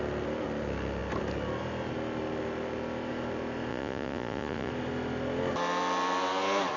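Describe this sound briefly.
Yamaha MT-07's 689 cc parallel-twin engine heard from the rider's seat, revving up and down while riding.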